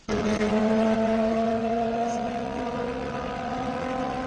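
Car engine pulling hard at high revs, heard from inside the car, its steady pitch climbing slowly as the car accelerates at speed. It cuts in abruptly about a third of a second in.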